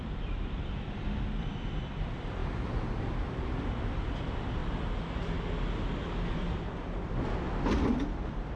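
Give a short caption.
Steady street traffic noise.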